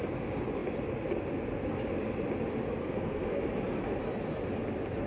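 An R160A subway train running between stations, heard from inside the car: a steady, loud rumble of wheels on rail.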